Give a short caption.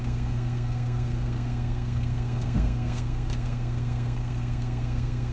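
Steady low hum, with three short thumps.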